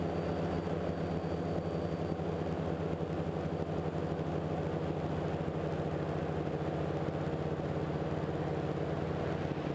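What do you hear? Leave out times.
DJI Phantom quadcopter's electric motors and propellers running, heard close up from the camera mounted on the drone: a steady hum of several pitches.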